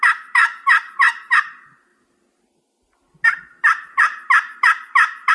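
3-inch titanium-surface turkey pot call in a hackberry pot, scraped with a striker to run a series of hen yelps, about three a second, with a hollow tone. One run ends about one and a half seconds in, and a second run starts about three and a half seconds in after a short pause.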